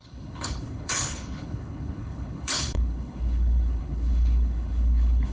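A few sharp clicks and a low rumble, then, near the end, knuckles knocking on an open wooden door.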